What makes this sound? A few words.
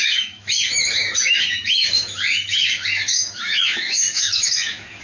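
cockatiels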